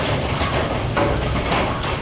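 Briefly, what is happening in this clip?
Kittens chewing a small snake: irregular crunching and clicking.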